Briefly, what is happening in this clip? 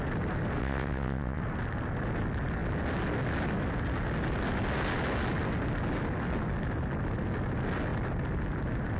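Loud, steady rush of air buffeting the onboard camera's microphone as the RC glider flies, with the hiss swelling and easing several times.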